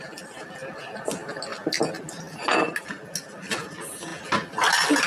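Cutlery clinking against a ceramic bowl: a few scattered taps, then a quick run of louder clinks near the end, as a spoon and chopsticks are handled over the bowl of leftover coconut-milk sauce.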